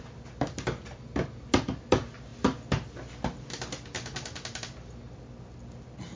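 A run of sharp, irregular clicks, two to three a second, then a quick rattle of clicks about four and a half seconds in, after which it goes quiet but for faint room hum.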